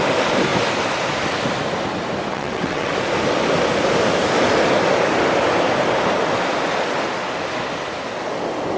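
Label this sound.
sea waves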